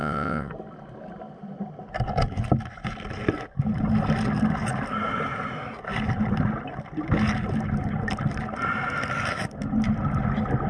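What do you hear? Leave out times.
A diver's breathing heard underwater.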